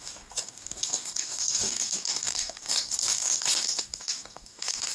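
Foil blind-box wrapper being crinkled and handled in the hands, an irregular run of sharp crackles as the packet is checked and opened.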